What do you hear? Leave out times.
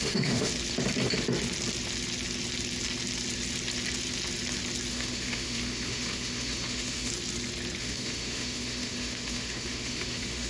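Crappie and bluegill fillets and green beans frying in butter over a layer of oil in a cast-iron skillet: a steady crackling sizzle.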